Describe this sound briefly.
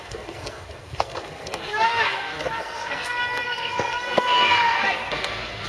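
Men's voices shouting short calls on a soft tennis court.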